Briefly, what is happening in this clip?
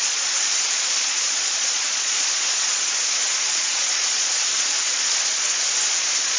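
Thin curtain waterfall splashing onto rocks: a steady, even hiss with almost no low rumble.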